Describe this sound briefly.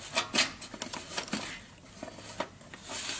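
Metal housing of a T5 aquarium light fixture being handled and slid together: sheet metal sliding and scraping.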